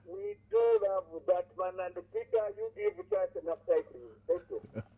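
Speech only: a caller's voice coming in over a telephone line, with a steady low hum on the line that stops shortly before the end.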